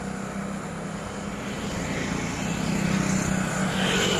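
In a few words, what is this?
vehicle engine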